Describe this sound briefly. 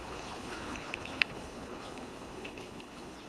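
Outdoor evening ambience: a steady low hum of background noise.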